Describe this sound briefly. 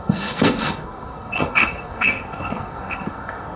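Pliers gripping and wiggling staples out of an old wooden box: irregular metal clicks and small knocks against the staples and wood.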